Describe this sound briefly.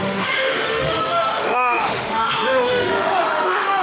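Basketball bouncing on a wooden gym floor as it is dribbled in live play, with players' and onlookers' voices calling out, all echoing in a large gymnasium.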